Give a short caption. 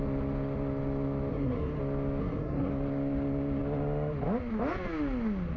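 2006 Suzuki GSX-R 600's inline-four engine running under way.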